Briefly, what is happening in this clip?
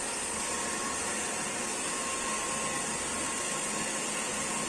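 Handheld hair dryer blowing steadily on a dog's coat, its motor giving a faint steady whine under the rush of air.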